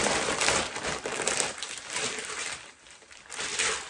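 Packaging crinkling and rustling as a garment is unwrapped and pulled out of it by hand, louder at first, easing off about three seconds in and picking up again near the end.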